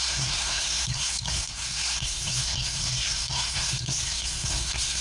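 Minced pork, onion and doubanjiang sizzling as they are stir-fried in an earthenware pot. A metal spoon scrapes and clicks against the pot again and again over a steady frying hiss.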